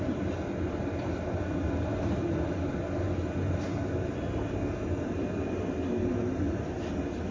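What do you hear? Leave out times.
MCV-bodied Volvo BZL battery-electric double-decker bus running, heard from the upper deck: a steady hum of the electric drive with a tone that drifts with speed, over road and body noise.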